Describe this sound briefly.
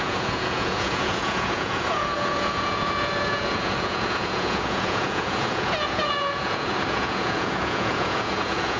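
Steady loud noise of heavy diesel machinery as a Cat 345CL excavator loads broken rock into a steel roll-off container.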